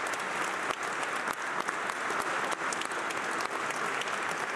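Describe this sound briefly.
Audience applauding steadily with dense clapping.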